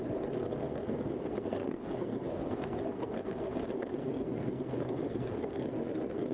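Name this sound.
skateboard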